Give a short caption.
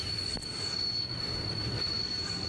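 Freight cars of a Norfolk Southern mixed train rolling past on a tight curve, their wheel flanges giving a steady high-pitched squeal over the rumble of wheels on rail.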